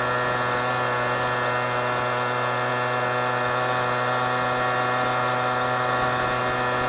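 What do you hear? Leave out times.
2003 LRX 50cc scooter's 1E41QMB two-stroke single-cylinder engine running at wide-open throttle under way.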